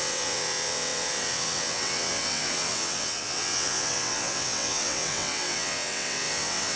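Milwaukee M18 Fuel 14-inch cordless abrasive chop saw, its spinning abrasive wheel grinding through an old steel fence post. The grinding is steady, with a high whine, and eases briefly a little past the middle.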